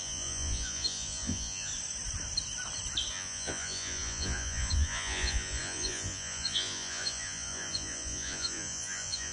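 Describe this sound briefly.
Evening riverbank ambience: a steady, high-pitched chorus of insects with regular faint ticking, and scattered bird chirps.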